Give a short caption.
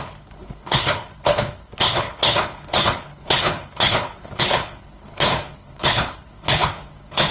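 Manual typewriter typing slowly.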